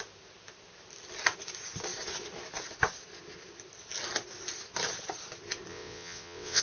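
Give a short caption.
Backing liner being peeled off quarter-inch double-sided tape on cardstock, with intermittent paper rustling and crinkling and a few sharp small clicks.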